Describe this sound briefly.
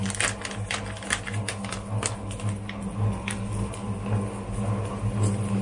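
Eggs and spinach sizzling in a frying pan: an irregular run of small crackles and pops over a steady low hum.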